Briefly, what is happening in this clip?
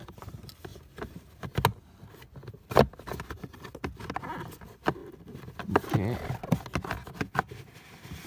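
Hands working at the plastic blower motor housing under a pickup's dashboard: irregular clicks, taps and rustling.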